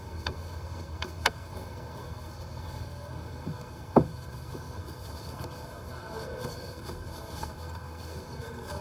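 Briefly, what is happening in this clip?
A T-handle hex key driving small bolts into a plastic roll bar cover: a few sharp clicks and taps of tool and hardware.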